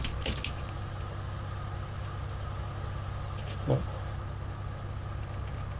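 Bedini energizer pulse motor running steadily, its rotor spinning at about 500 rpm, with an even, fast-pulsing hum as the coils fire. A few sharp clicks in the first second.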